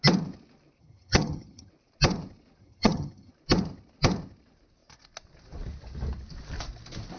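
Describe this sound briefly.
Close-range rifle fire.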